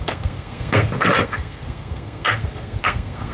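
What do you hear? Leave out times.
Palms rubbing quickly back and forth as they roll a piece of air-dry clay, in two bursts of rapid scratchy strokes.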